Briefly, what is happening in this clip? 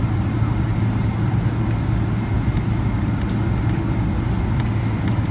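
Steady low cabin rumble of a Boeing 777-300ER taxiing, its GE90 engines at idle, with a few faint scattered ticks.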